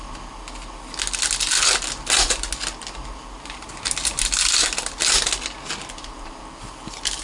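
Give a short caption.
Plastic wrapping of trading card packs and their box being torn open and crinkled, in several short rustling spells with quiet gaps between.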